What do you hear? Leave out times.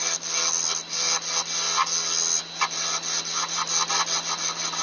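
Wood lathe running with a steady hum while a turning tool scrapes and cuts the face of a spinning wood-and-resin blank.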